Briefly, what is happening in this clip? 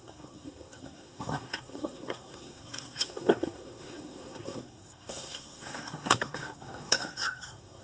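Scattered clicks, taps and light metallic clatter from handling a tower CPU cooler's finned heatsink and its mounting parts on a motherboard, with a few short scraping rubs.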